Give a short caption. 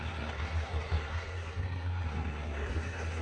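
Cordless reciprocating saw with a Dewalt blade running steadily as it cuts through the metal body of a microwave magnetron.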